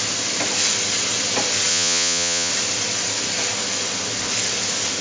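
Onion and garlic paste sizzling steadily in hot oil in a frying pan as it is stirred and fried down with a wooden spatula, with a few light scrapes of the spatula in the first two seconds.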